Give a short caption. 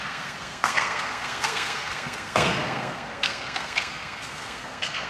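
Ice hockey play in an arena: scattered sharp knocks of sticks and puck.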